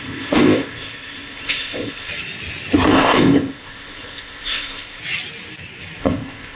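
Wooden spatula stirring and tossing noodles in a frying pan: several short scrapes and soft knocks against the pan, the clearest about half a second in and around three seconds in, over a faint steady hiss.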